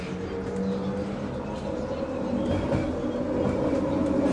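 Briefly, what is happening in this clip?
Linear-induction-motor light-metro train on the move.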